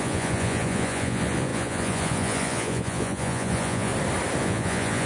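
Storm surf breaking and washing up a sandy beach in a steady rush, with wind buffeting the microphone.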